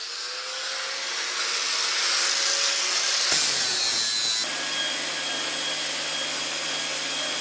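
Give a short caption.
Steel knife blade being ground on a belt grinder, the abrasive belt rasping steadily against the steel over a motor whine.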